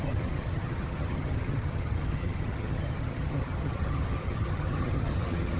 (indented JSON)
{
  "title": "中山區, Taipei City - Sitting in front of the temple",
  "date": "2014-01-20 17:32:00",
  "description": "Sitting in front of the temple, Traffic Sound, Motorcycle sound, Binaural recordings, Zoom H4n+ Soundman OKM II",
  "latitude": "25.06",
  "longitude": "121.52",
  "timezone": "Asia/Taipei"
}